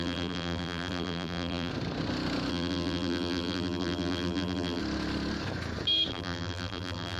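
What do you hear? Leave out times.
Motorcycle engine heard from the saddle while riding, its pitch climbing and dropping again several times as the rider opens the throttle and changes gear, over steady road and wind noise.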